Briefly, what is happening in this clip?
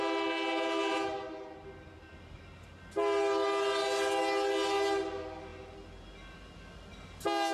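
A Union Pacific diesel locomotive's air horn sounding the grade-crossing signal of long, long, short, long blasts. The low rumble of the locomotive follows as it reaches the crossing.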